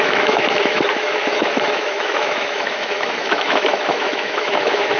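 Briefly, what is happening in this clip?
2023 Scott Addict Gravel 10 gravel bike rolling fast down a dirt road, heard from its handlebar-mounted camera.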